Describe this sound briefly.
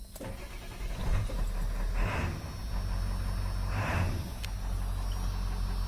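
A 1996 Ford F-450's 7.3 L Power Stroke turbo diesel being started: a faint steady tone with the key on.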